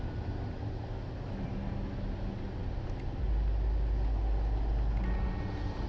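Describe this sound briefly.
4x4 driving on a gravel road.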